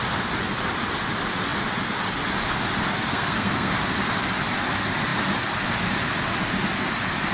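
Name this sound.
waterfall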